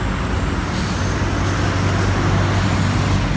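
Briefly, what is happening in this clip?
Urban road traffic: motor vehicle engines running and passing, heard as a steady wash of noise with a low rumble that swells and fades.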